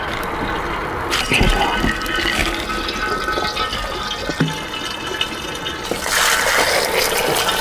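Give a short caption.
Pressed rose-hip wine mash juice pouring: a thin stream splashing into a partly filled glass demijohn.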